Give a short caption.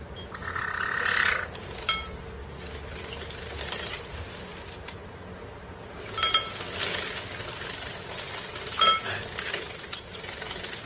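Two Java sparrows bathing in a shallow bowl of water: bursts of splashing and wing-flapping.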